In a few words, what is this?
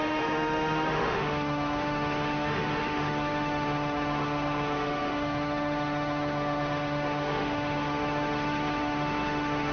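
electric motor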